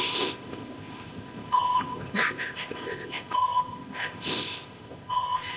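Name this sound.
patient monitor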